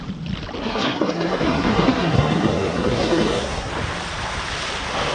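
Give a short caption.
Wind buffeting the microphone over rushing, splashing water as a kite foil board rides across the water, rising and falling in gusts.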